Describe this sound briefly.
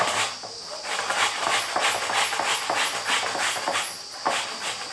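Raw potato being grated on the coarse side of a metal hand grater.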